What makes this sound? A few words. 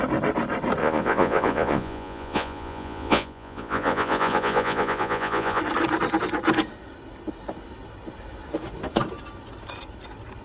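hammer and chisel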